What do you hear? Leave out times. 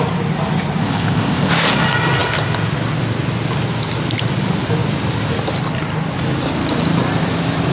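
Indistinct background voices over a steady low hum.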